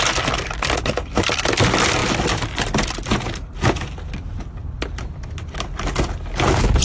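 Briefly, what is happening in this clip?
Great tit flapping and scrabbling inside a closed plastic-bottle trap, its wings and feet striking the thin plastic in irregular crinkling bursts with short pauses between.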